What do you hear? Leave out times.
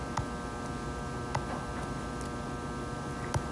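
Stylus tip tapping on a tablet's glass screen while digits are written: about ten sharp clicks at irregular intervals, over a faint steady electrical hum.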